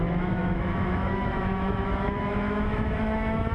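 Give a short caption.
Race car engine heard from inside the cockpit, running hard throughout.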